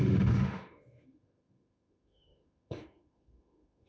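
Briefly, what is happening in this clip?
Petrol brush cutter engine, which had been refusing to start, being started.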